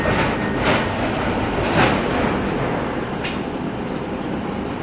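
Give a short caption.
Portable butane cassette stove's gas burner running with a steady hiss.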